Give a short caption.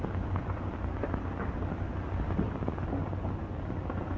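Steady low hum and crackling hiss of an old optical film soundtrack, with faint scattered clicks.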